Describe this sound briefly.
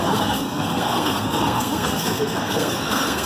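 Covered hopper cars of a freight train rolling past close by while the train is shoved in reverse: a steady rolling rumble and hiss of steel wheels on the rails, with a few faint clicks.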